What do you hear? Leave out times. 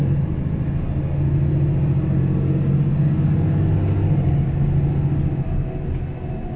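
Mercedes-Benz O530 Citaro Facelift city bus heard from inside the passenger cabin.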